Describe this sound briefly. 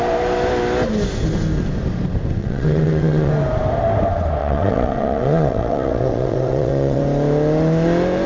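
Tuned Lancia Delta Integrale 16v's turbocharged four-cylinder engine, heard from inside the cabin, pulling hard on track.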